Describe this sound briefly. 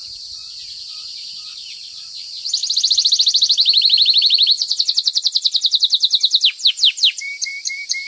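Belgian domestic canary singing: long phrases of fast, high trills and rapid repeated notes, with short pauses between them.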